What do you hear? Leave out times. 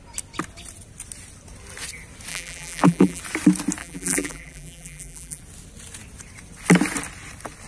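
A few sharp knocks and dull thumps on a black plastic bucket as small fish picked from a cast net are dropped in and the bucket is handled.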